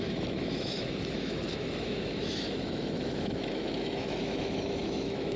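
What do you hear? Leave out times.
Steady low rumble of wind buffeting the microphone.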